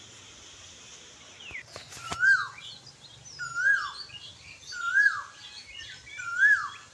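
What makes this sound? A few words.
bird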